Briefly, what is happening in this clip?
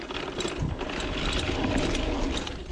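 Kona Mahuna hardtail mountain bike ridden fast down a dirt trail: wind rushing over the camera microphone, tyres rolling over the dirt and the bike rattling over bumps. A steady hum comes and goes, and the noise drops out briefly a few times.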